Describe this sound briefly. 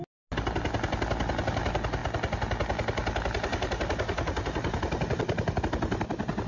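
Helicopter rotor and engine noise in three cut-together recordings. First a tandem-rotor Chinook running loud at close range.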